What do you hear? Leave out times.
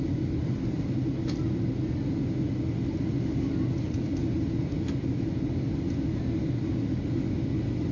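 Steady low rumble of a passenger airliner's engines and airflow, heard from inside the cabin.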